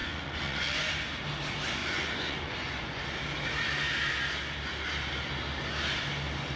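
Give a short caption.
1/10-scale rear-wheel-drive RC drift car (MST FMX 2.0 LCG, Team Powers 10.5T brushless motor, shaft drive) on the move: the motor and drivetrain whir while the tyres slide and scrub across the track surface. The sound rises and falls as the car drifts through the corners.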